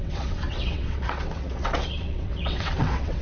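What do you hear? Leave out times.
A hardcover picture book being opened and its pages handled.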